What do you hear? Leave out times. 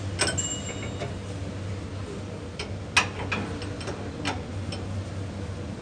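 Sharp, irregular metallic clicks and clinks, a few with a brief high ring, from hand work on the escalator's handrail drive wheel and chain, over a steady low hum.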